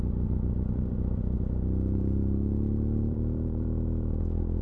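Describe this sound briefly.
BMW R1200GS LC Adventure's liquid-cooled boxer twin running steadily on the move.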